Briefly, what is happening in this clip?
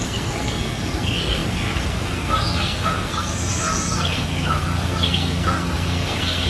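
Several wild birds calling and singing at once.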